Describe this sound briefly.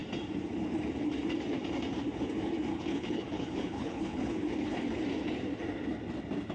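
A KRL Commuter Line JR 205-series electric multiple unit passing close by, with a steady rumble and its wheels clicking over the rail joints.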